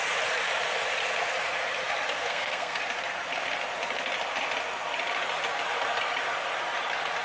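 KATO HO-scale KiHa 65 model diesel railcar running along straight track: a steady rolling rattle of wheels and motor, with light clicks from the rail joints.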